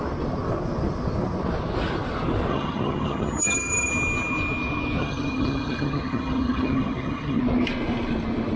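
Steady wind and tyre noise from an electric bike riding a paved trail at speed. Over it comes a single bicycle-bell ding, about a third of the way in, that rings on for about two seconds.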